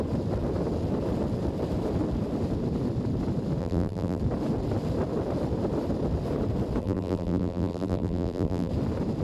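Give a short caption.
Steady wind buffeting a helmet-mounted microphone while riding a Junak M12 Vintage 125 cc motorcycle at road speed, with the engine running under the low rumble.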